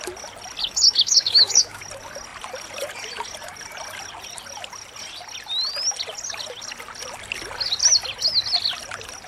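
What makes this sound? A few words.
songbird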